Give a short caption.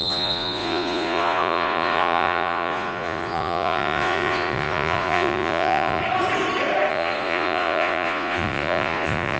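A basketball bouncing on a gym floor.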